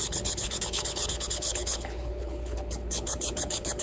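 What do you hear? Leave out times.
Felt-tip marker rubbing back and forth on notebook paper in quick coloring strokes, in spells that stop and start several times.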